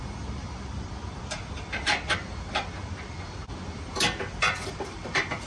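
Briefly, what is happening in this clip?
Hand ratchet working a nut or bolt on the bumper hardware: scattered sharp metal clicks.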